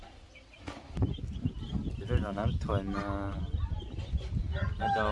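A rooster crowing, with a steady low rumble underneath that starts about a second in.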